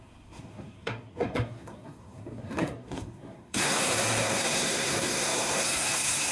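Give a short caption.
A few light clicks and knocks of tools on metal.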